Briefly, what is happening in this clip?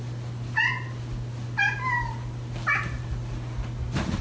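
Water splashing and sloshing as a cat slides into a filled bathtub.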